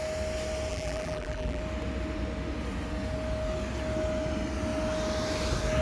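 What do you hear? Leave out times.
Electric blower that keeps an inflatable obstacle course inflated, running steadily: a constant whine over a low rumble.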